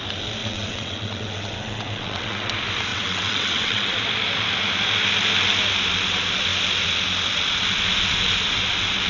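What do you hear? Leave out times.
The twelve 10 cc OS model engines of a 1:10 scale Dornier Do X flying boat running together as it taxis, a steady multi-engine propeller drone that slowly grows louder.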